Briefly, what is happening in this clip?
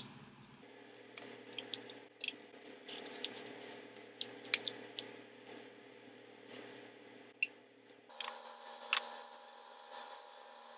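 Close-up eating sounds: a person chewing and smacking on roast chicken, with sharp clicks and scrapes of a metal fork against a glass baking dish. A faint steady hum underneath changes pitch abruptly a few times.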